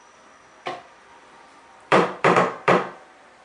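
A stirring stick rapped against the rim of a bucket of glaze slip: one light knock, then three sharp knocks in quick succession.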